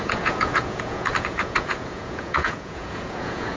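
Computer keyboard typing a search: quick keystrokes in two short runs, then a louder double click about two and a half seconds in.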